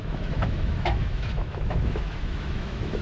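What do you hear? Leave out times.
Jeep Wrangler Rubicon engine running at low speed as it crawls along a rock trail, with several sharp knocks and clicks along the way.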